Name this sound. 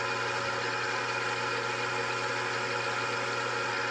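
drill press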